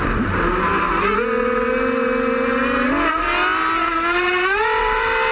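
Electric RC speedboat's twin Lehner brushless motors whining, heard from on board: the pitch drops sharply as the throttle is eased right at the start, then climbs back in steps about one, three and four seconds in as power is fed in again.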